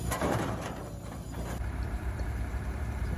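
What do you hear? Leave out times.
Tata Hitachi Zaxis 120H excavator's diesel engine running steadily under hydraulic load.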